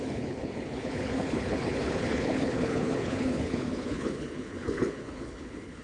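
South Western Railway Class 450 electric multiple unit running past along the platform: wheel and motor noise with a steady hum, fading as the train draws away. There is a single knock about four and a half seconds in.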